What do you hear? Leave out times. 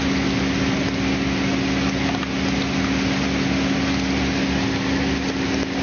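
A steady motor hum that does not change, with the even hiss of rain falling over it.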